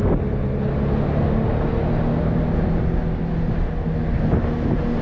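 Nissan 370Z roadster's 3.7-litre V6 running at a steady cruise under way, its note shifting slightly in pitch a few times. Wind and road noise fill the open cabin with the roof down.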